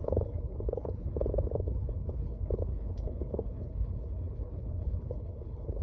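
A car being driven, heard from on board: a steady low rumble of road and engine noise, with short bursts of fast rattling buzz that come and go about once a second.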